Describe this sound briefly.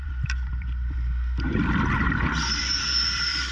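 A scuba diver breathing through a regulator underwater.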